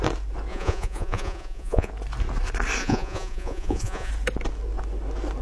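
Ice balls dipped in passion fruit sauce being bitten and chewed close to a clip-on microphone: a fast, irregular run of crisp cracks and crunches.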